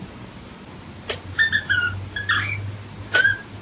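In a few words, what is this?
cockatiel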